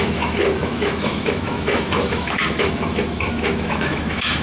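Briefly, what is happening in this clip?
Eating rice by hand, heard close up.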